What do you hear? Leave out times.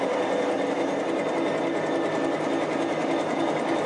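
Large locomotive diesel engine of over 3000 hp running hard with its valve gear exposed, a loud steady mechanical drone.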